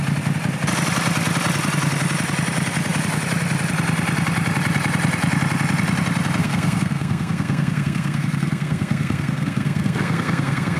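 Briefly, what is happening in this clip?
Moto Guzzi Norge 1200 GT 8V's 1151 cc transverse 90-degree V-twin running steadily at idle, with a mechanical clatter over the low engine note. The upper part of the sound changes abruptly a few times while the engine speed stays the same.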